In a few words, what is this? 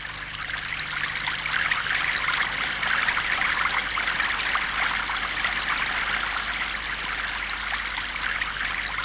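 stream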